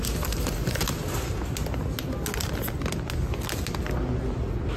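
Clear plastic bags around plush keyrings crinkling and crackling as they are handled, in many small irregular clicks, over a steady low background hum.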